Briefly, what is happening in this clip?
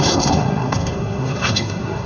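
Metal tongs picking up charcoal briquettes and setting them on a cast-iron Dutch oven lid: irregular sharp clinks and clacks of metal against coals and iron.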